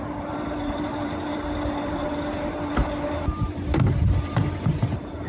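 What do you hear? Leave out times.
A soccer ball kicked barefoot and thudding into a plastic rubbish bin: a few sharp thumps.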